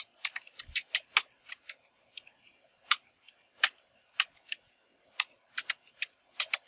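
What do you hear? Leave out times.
Computer keyboard typing: a string of sharp keystroke clicks at an uneven pace as a short terminal command is typed, with a few Enter key presses among them.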